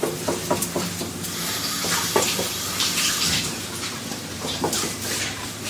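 Soft scraping and light taps of a spatula pressing a pasta-and-egg mixture into a nonstick frying pan, over a steady low hum.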